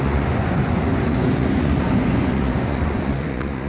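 Steady rumble of city street traffic, cars and buses, heard from a high window, with an engine hum rising briefly around the middle.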